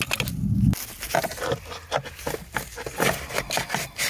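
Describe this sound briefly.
Screwdriver prying and scraping at a car's plastic pollen filter housing, with a rapid, irregular run of clicks and scrapes as the filter is worked loose.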